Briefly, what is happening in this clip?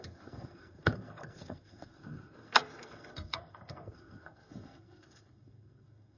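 Metal hand tools clinking and a socket ratchet clicking in short runs as a ratchet and extension are worked onto an oxygen-sensor socket in a tight space.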